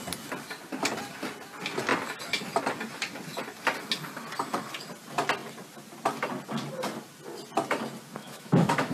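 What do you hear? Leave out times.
A room rattling and knocking as an earthquake shakes the house.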